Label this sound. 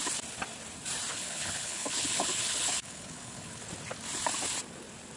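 frying oil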